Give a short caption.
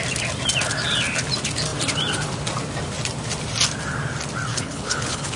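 Puppies yipping and squeaking in play.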